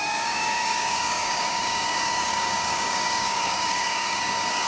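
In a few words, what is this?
server fan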